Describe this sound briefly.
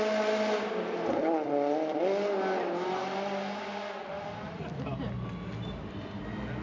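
Toyota Corolla rally cars at full throttle on a gravel special stage, engines revving up and dropping back with each gear change as they pass.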